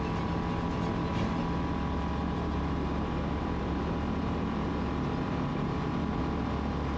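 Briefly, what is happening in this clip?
Tecnam P92 Eagle's engine and propeller at takeoff power, heard from inside the cabin.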